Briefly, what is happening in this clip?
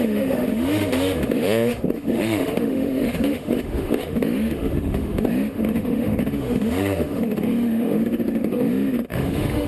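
Yamaha YZ250 two-stroke dirt bike engine, heard from the bike itself.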